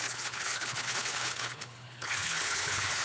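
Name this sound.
water tap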